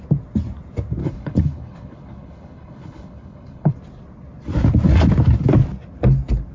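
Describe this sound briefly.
Cats moving about and tussling inside a cardboard pet house: scattered bumps and knocks against the cardboard.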